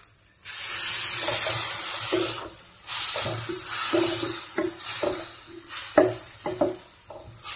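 A splash of water hitting a hot stainless steel pan of fried onion, tomato and spice masala: a loud sizzle starts suddenly about half a second in and comes back in a second surge a few seconds later. In the second half a spatula stirs the masala, with short scrapes and knocks against the pan.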